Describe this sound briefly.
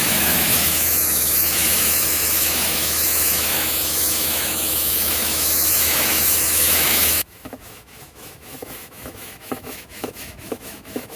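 A pressure washer sprays water steadily over the car.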